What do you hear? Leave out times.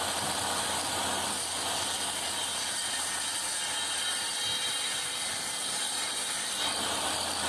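Electric saw mounted in a homemade wooden saw bench, running and cutting strips of wood.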